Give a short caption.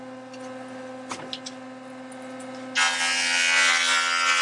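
Benchtop jointer running with a steady motor hum while the edge of a rough barn-wood board is passed over the cutterhead to flatten it for gluing.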